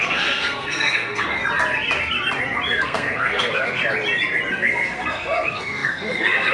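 White-rumped shamas singing in competition cages, several at once: a dense, unbroken jumble of fast whistles, trills and chattering phrases.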